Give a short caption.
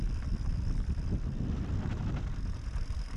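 Wind rumbling on an action camera's microphone, with tyre noise from a mountain bike riding fast down a rocky dirt singletrack.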